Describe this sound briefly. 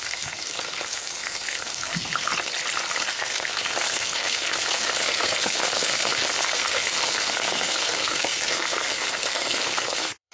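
Breaded food deep-frying in a pan of hot oil.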